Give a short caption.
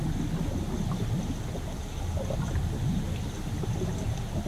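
Flowing river water heard underwater through a GoPro's waterproof housing: a steady low rumble with faint scattered ticks.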